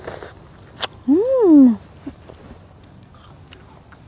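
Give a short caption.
Crisp crunching as a bite is taken from a fresh, juicy pear and chewed.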